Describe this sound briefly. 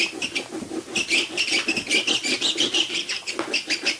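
Oil pastel scrubbed rapidly back and forth on paper.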